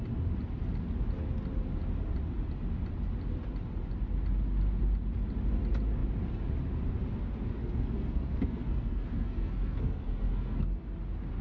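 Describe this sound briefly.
Steady road noise inside a Honda New Civic driving on a rain-soaked street: a continuous low rumble of tyres and engine.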